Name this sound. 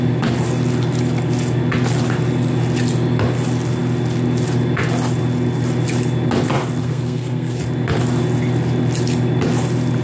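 dough kneading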